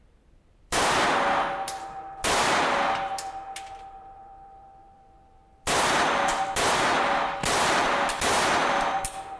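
Six pistol shots from a Dreyse 1907 semi-automatic in 7.65 mm: two about a second and a half apart, then after a pause four more in quicker succession about a second apart. Each shot leaves a fading ring.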